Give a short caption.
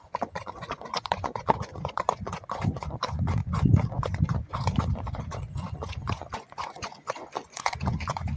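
Horses' hooves clip-clopping steadily on a dirt track at a walk, heard from the saddle, with low rumbling now and then.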